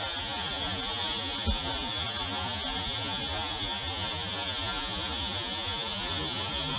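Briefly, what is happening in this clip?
Compressed-air gravity-feed paint spray gun spraying paint, giving a steady hiss with a high whine.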